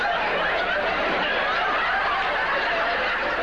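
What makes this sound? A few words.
crowd laughter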